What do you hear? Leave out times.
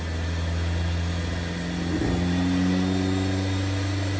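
Supercharged 1.8-litre four-cylinder of a 1995 Mazda Miata with a Rotrex blower, running hard on a chassis dyno. It holds steady revs.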